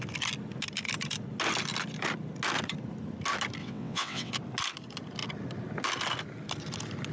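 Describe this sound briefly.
Irregular crunching and crackling with many sharp clicks, as of brittle material being handled.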